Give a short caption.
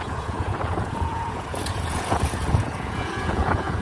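Road traffic rumbling past with vehicle horns honking now and then.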